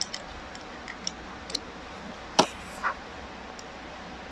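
Scattered light clicks and taps from handling the plug of an épée body cord as it is fitted for a test, with one sharper click a little past halfway.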